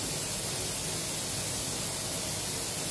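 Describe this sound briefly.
Iwata Supernova LS400 gravity-feed paint spray gun spraying base coat at 1.8 bar with the fan and fluid fully open: a steady hiss of air and atomised paint.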